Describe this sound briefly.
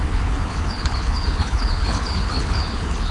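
Steady background hiss and low hum.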